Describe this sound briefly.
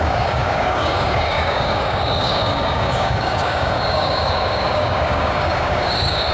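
Basketball game in a large gym: a steady background of many voices and play echoing in the hall, with sneakers squeaking on the hardwood court several times and a basketball bouncing.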